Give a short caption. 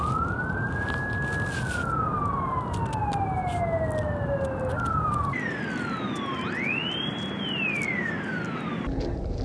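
Siren wailing in slow cycles: each wail rises quickly, holds briefly.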